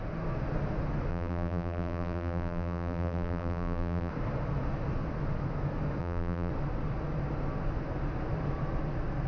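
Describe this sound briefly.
Tractor engine running steadily at an even speed, a constant low drone.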